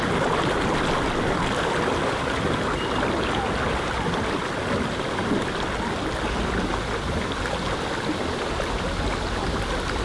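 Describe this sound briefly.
Steady wash of lake water lapping.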